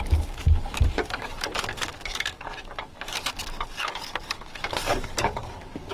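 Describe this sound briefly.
Thin bamboo strips rustling, creaking and clicking as they are bent, pulled through and wrapped around a woven bamboo basket rim, in many small irregular clicks. A low rumble comes and goes underneath.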